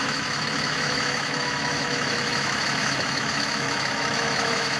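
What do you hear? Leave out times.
Engine of a GMC C7500 bucket truck running steadily at idle with the PTO engaged to power the raised aerial boom.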